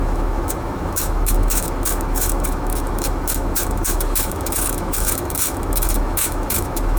Sound effects > Objects / House appliances
TOYMisc-Blue Snowball Microphone, MCU Slinky, Movements Nicholas Judy TDC
Blue-brand, movement, slinky